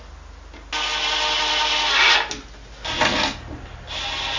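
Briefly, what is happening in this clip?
Cordless drill driver working into a wooden frame in several short runs of its motor, with knocks and clatter between the runs.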